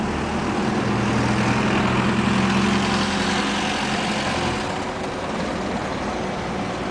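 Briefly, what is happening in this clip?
Diesel bus engines running, their pitch rising and falling as they move.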